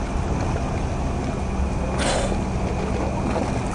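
Steady low hum of a boat engine idling in the harbour. A short noisy burst, like a splash or hiss, comes about two seconds in.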